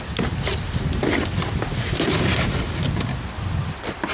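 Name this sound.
hand tools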